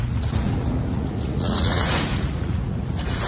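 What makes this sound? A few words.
leaf rake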